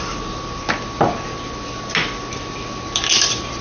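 Light clicks and knocks of small spice jars and a shaker being handled and set down on a kitchen counter: a few separate taps, then a quick cluster near the end, over a faint steady high tone.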